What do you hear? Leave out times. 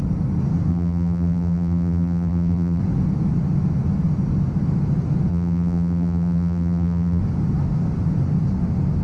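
Steady low rumble of a Boeing 737-8 MAX cabin on final approach: airflow and CFM LEAP-1B engines heard from a window seat over the wing.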